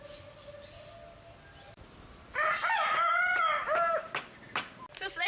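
A rooster crowing once, about halfway through: a single loud call of just under two seconds.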